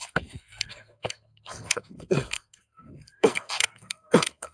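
Basketball being dribbled on an asphalt court: a series of sharp knocks at irregular intervals as the ball hits the ground.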